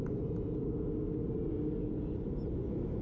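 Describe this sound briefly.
Loud, steady low rumble of outdoor background noise.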